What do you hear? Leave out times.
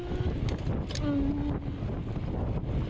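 Wind rushing over the microphone of a fast-moving bicycle.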